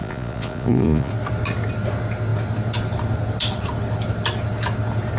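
Mouthful of cooked greens being chewed, with scattered wet smacks and clicks, and a short falling 'mm' hum about a second in.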